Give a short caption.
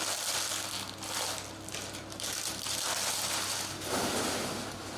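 Empty foil trading-card pack wrappers being crumpled and gathered up by hand.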